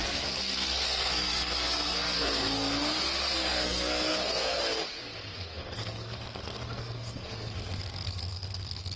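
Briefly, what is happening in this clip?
Drag racing car engines revving hard.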